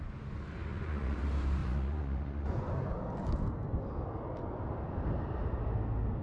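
Wind rushing over the microphone of a camera on a moving bicycle, with a few light clicks about three and a half seconds in.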